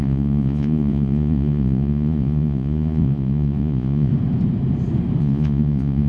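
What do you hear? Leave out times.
Inside the cabin of an Airbus A340-600 climbing out after takeoff: a steady, deep rumble of its four Rolls-Royce Trent 500 engines and the rushing airflow, heard from a window seat over the wing.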